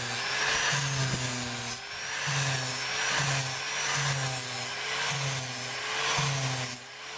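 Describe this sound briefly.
Electric grinder with a sanding disc grinding into a fiberglass boat hull to widen and taper a hole for patching.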